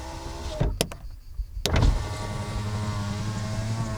Sound effects > Vehicles
Ford 115 T350 - Window up and down
Ford, FR-AV2, T350